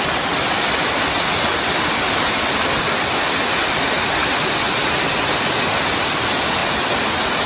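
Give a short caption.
Steady rushing of water from a rocky mountain stream cascading over boulders below a waterfall.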